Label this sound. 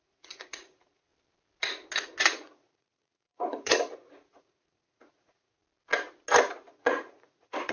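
bolts and nuts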